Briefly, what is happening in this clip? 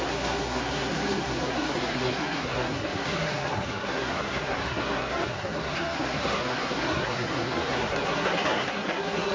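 Caterpillar 312D tracked excavator's diesel engine running steadily as the machine digs.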